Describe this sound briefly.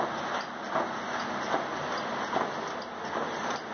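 Long incense-stick extruding machine, driven by a 3 hp three-phase motor, running with a steady mechanical noise and frequent light clicks and knocks.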